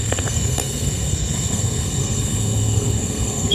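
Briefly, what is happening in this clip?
Insects trilling, a steady high-pitched tone that holds throughout, over a low rumble. A few sharp clicks cut through.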